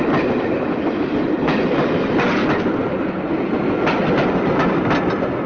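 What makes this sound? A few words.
steam train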